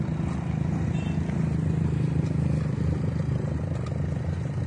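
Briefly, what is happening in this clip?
Backhoe loader's diesel engine running steadily amid street traffic.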